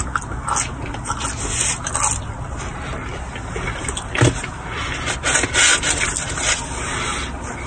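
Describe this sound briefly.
Close-up chewing and biting of pizza crust: soft mouth sounds with small clicks.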